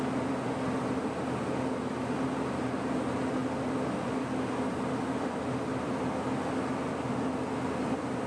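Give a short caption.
Steady mechanical hum of a train standing on the track, even throughout.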